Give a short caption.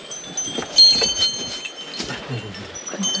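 Several small metal shrine bells ringing and jingling, their high tones overlapping and ringing on.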